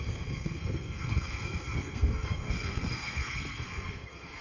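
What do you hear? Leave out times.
Sydney Trains double-deck electric train running past and away along the platform.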